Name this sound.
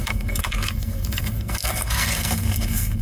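food packaging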